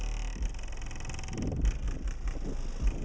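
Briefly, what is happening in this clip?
Sony Xplod car subwoofers on a small amplifier playing deep low bass.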